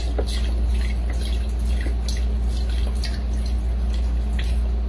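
Beef broth pouring from a carton into a slow cooker, with irregular splashing and dripping as the carton empties.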